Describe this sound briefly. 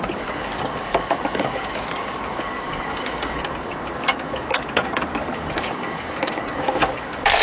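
German HAS striking mantel clock ticking as its hands are turned by hand.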